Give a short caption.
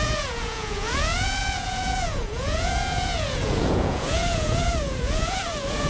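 ImmersionRC Vortex 250 Pro FPV quadcopter's brushless motors and propellers whining as it flies, the pitch swooping up and down with each throttle change. A low wind rumble sits underneath on the onboard camera's microphone.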